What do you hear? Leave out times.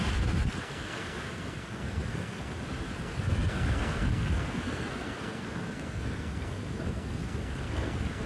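Heavy rain and hail falling in a storm: a dense, steady hiss with a few low rumbles.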